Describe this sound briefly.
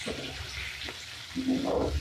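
Diced chicken sizzling in hot ghee with chopped garlic in a frying pan, being stirred and turned with a slotted spatula.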